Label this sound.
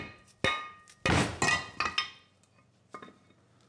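engine parts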